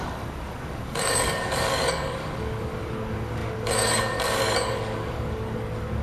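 Telephone bell ringing in a double-ring pattern: two short rings, a pause of about two seconds, then two more short rings. A faint steady low hum lies underneath.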